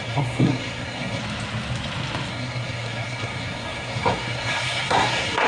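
Tomato-onion masala sizzling gently in a kadai. A perforated steel spatula then scrapes and knocks against the pan three times in the last second and a half, the last the loudest, as pieces of fried lauki kofta are stirred into the gravy.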